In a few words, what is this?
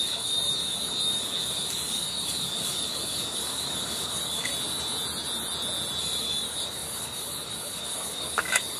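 insect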